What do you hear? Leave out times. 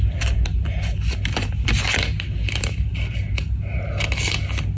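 Handling rustle and plastic crinkle of a Pokémon trading card being slid into a clear plastic card sleeve.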